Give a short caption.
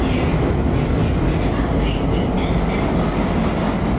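Interior running noise of a C151B MRT train.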